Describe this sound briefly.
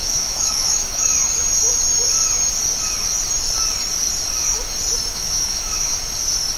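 A steady, high-pitched chorus of crickets trilling without a break, with short bird chirps repeating at intervals throughout.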